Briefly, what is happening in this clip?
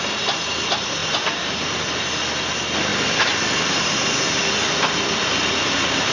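Construction-site machinery noise.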